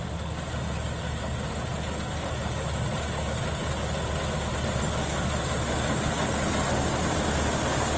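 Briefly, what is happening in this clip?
Maxxi Bimo 102L rice combine harvester running steadily while it cuts standing rice, a continuous engine and machinery drone.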